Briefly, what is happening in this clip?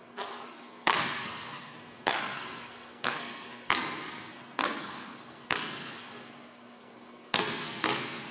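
Basketball bouncing on a hardwood gym floor: a string of sharp bounces, each ringing out in the echo of the large empty gym, coming in runs with short pauses between. A faint steady hum runs underneath.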